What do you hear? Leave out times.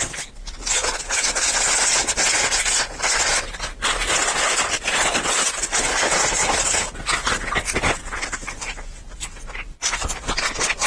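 Plastic packets of instant luosifen toppings crinkling and rustling as they are torn open and emptied into a paper noodle bowl, with chopsticks scraping and stirring the noodles. Dense crackling with many sharp clicks, going on and off.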